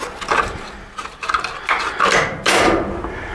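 A few scattered knocks and clicks, the loudest about two and a half seconds in, with a short ring after it.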